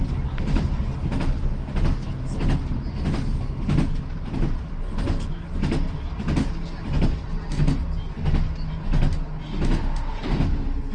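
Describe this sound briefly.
Inside a ScotRail Class 158 diesel multiple unit on the move: a steady diesel engine hum, with frequent short clicks and knocks from the wheels running over the track.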